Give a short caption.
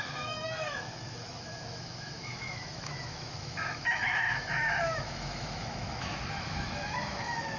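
Roosters crowing.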